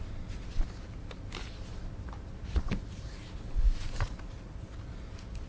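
Low room noise broken by several short, soft thumps and clicks. The sharpest comes about half a second in.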